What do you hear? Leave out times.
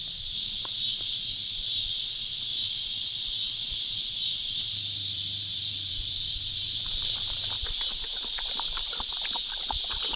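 A steady, high-pitched chorus of evening insects.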